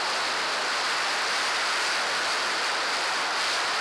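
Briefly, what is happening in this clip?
Loud, steady rush of air over a camera mounted on a radio-controlled glider in flight: wind noise from the glider's speed through the air.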